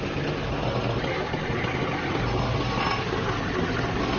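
A heavy vehicle engine running steadily close by, with a low even hum and no change in pace.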